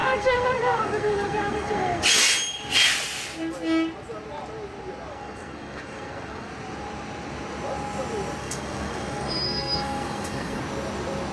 Soundscapes > Urban
Bus Station on Busy Tuesday
Recorded September 2, 2025.
talking, college, bus-stop